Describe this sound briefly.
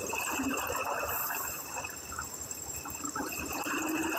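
Scuba regulator exhaust heard underwater.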